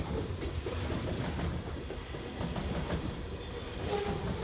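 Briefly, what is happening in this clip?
Covered hopper cars of a BNSF grain train rolling past close by: a steady rumble of steel wheels on rail with a rhythmic clickety-clack.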